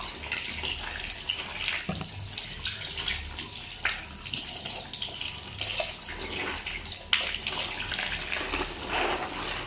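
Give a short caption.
Tap water running steadily from a faucet over whole fish being rinsed by hand and into a sink, with small scattered splashes and knocks.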